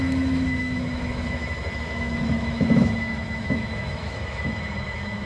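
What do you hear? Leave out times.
DB Cargo EffiShunter diesel shunting locomotive rolling slowly past, its engine note falling gradually under a steady high whine.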